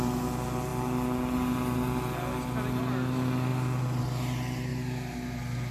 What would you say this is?
Sound effects > Other mechanisms, engines, machines
MACHGrdn-Samsung Galaxy Smartphone, CU Lawnmower, Commercial, Slow Pass By Nicholas Judy TDC
A Scag V-Ride III Fuel Injected lawnmower passing by.
Phone-recording, slow, commercial, lawnmower, pass-by